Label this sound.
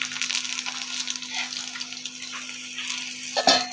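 griddle cooking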